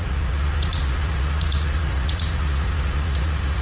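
Computer mouse buttons clicking: three quick press-and-release clicks a little under a second apart, then a fainter tick, over a faint steady low hum.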